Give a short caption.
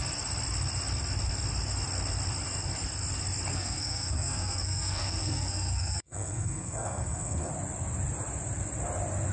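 A steady, high-pitched chorus of insects, two unbroken tones held throughout, over an uneven low rumble of wind on the microphone.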